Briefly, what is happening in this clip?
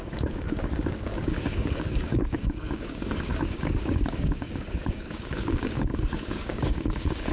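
Hardtail mountain bike rattling down a rough dirt singletrack: the tyres rumble over the ground, and irregular knocks and clatter come from the frame and drivetrain over bumps.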